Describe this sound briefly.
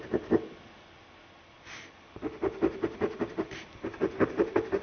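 A coin scratching the coating off a paper crossword scratch-off lottery ticket.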